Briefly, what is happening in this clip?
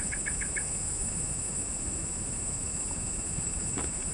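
Night insect chorus: crickets trilling steadily at a high pitch.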